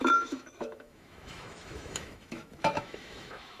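Metal clinks from steel oil-filter housing parts being handled: one sharp, ringing clink about a quarter second in, then a few softer taps.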